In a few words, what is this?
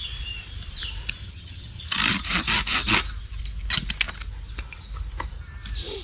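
hand saw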